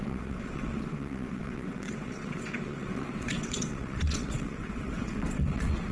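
Plastic ice-ball mould being twisted by hand: small crackles and creaks as the frozen ice loosens inside the moulds, starting about two seconds in, with a couple of soft knocks in the second half.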